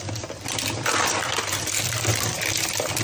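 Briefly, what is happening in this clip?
Twin-shaft plastic scrap shredder running under load with a steady low hum, its cutter discs crunching and clattering as they tear up hard scrap pieces, with loose shredded scrap clinking and rattling.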